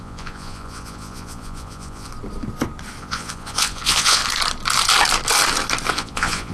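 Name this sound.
card pack wrapper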